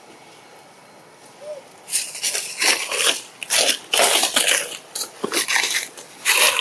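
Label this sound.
dry leaves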